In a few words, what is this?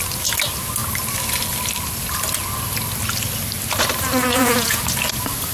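buzz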